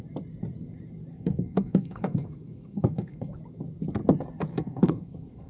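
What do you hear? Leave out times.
Irregular knocks, taps and clatter on a plastic fishing kayak as a small bluefish is landed and handled aboard. Beneath them is a faint steady high whine.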